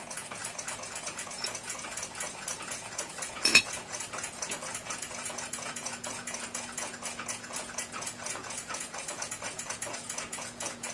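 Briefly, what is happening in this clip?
Chelsea ship's bell clock movement ticking fast and evenly.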